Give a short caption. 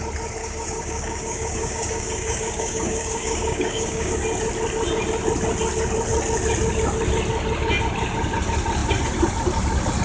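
Tractor engine running steadily to drive a PTO water pump, a constant drone with a steady whine, growing louder through the clip, over the hiss of water gushing from the delivery hose.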